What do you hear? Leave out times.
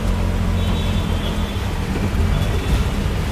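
Auto-rickshaw engine running with a steady low rumble as it moves through traffic on a waterlogged road.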